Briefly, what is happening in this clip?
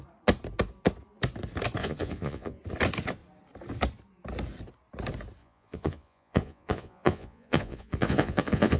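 Irregular runs of thuds, taps and paper rustling from stiff paper being handled: long rolled-paper fake nails knocking and scraping against a paper shopping bag.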